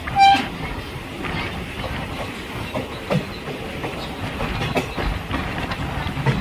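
Passenger train running along the track, heard from an open coach door: a steady rumble of the wheels with irregular clicks and knocks, and a short high-pitched squeak about half a second in.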